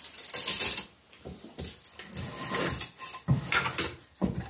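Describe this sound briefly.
Clatter and scraping of a steel tape measure being pulled out and laid across a rough-sawn oak board, in several short irregular bursts.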